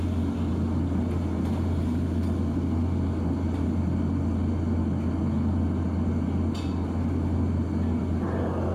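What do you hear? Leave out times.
The steady roar and low hum of a commercial wok station, its gas burner and overhead exhaust hood running continuously.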